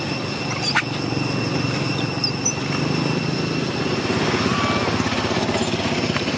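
A small engine running steadily with a low, rough drone, with a sharp click about a second in and a few faint short chirps near the end.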